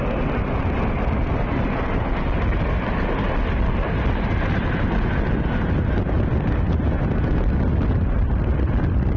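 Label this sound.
jet aircraft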